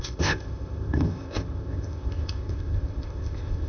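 Chopsticks pushing a block of boiled pasta into a pan of cream sauce: two soft scrapes in the first second and a half, then a few faint light ticks.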